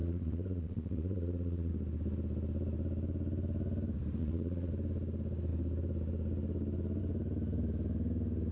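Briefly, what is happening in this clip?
Motorcycle engine running at low revs, close to the onboard camera, its pitch rising and falling a little as the bike rolls along slowly in traffic.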